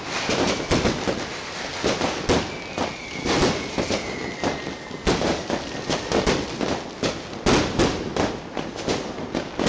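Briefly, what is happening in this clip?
Fireworks going off in a dense barrage: a continuous run of bangs and crackling.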